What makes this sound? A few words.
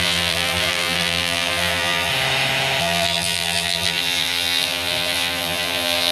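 vacuum cleaner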